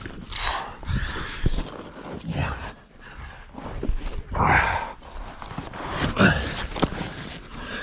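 A climber breathing hard and grunting with effort, a heavy breath about every two seconds, some ending in a low voiced groan.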